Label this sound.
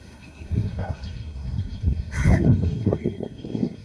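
crow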